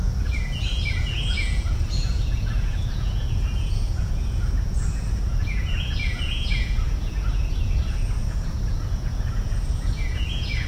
Palmyra Cove nature sounds july2021
Recorded in July 2021 in Palmyra Cove Nature Preserve, Palmyra, NJ, USA
field-recording, ambient, birds, ambiance